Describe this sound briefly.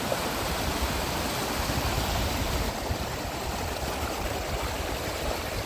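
Steady rushing water.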